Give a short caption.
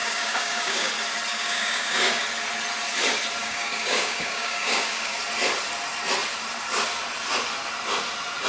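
Steam locomotive pulling a train away.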